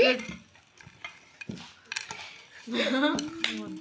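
Tableware clinking and tapping in a run of short, sharp clicks, with brief voices at the start and again from about three seconds in.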